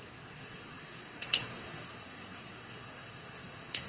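Computer mouse clicking: two quick pairs of clicks, about one and a half seconds in and again near the end, over near silence.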